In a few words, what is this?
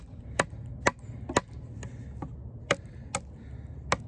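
knife chopping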